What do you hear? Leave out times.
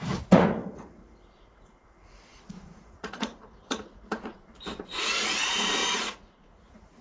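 Cordless drill/driver backing out the tractor's 10 mm cowl bolts: knocks and clatter of the tool and metal first.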